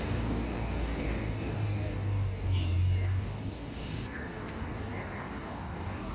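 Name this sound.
car engine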